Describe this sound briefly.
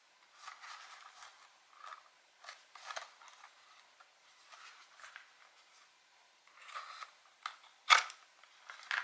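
Small cardboard box being handled and opened.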